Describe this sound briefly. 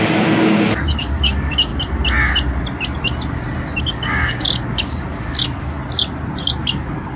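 Young chicks peeping: rapid, short, high cheeps.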